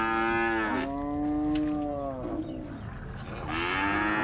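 Cattle mooing: long, loud, drawn-out calls, two back to back and a third starting near the end.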